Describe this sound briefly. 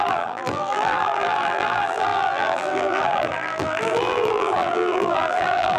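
A crowd of men in a dressing room singing a club chant together at full voice, mixed with shouts and cheers, the sung notes held in long unbroken lines.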